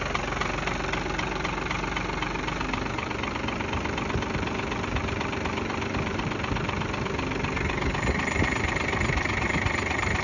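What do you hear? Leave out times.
1995 Cummins B5.9 inline-six diesel idling steadily.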